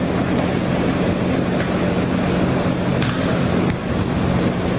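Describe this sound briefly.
A steady, loud machine hum and rumble, with a few faint thuds of a volleyball being struck in passing and setting drills.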